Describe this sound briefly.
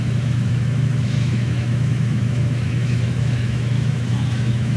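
A steady low hum with a light hiss over it, even throughout, broken only by a few faint ticks.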